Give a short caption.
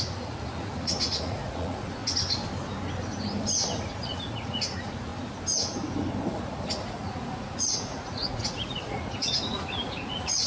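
Blackcaps calling.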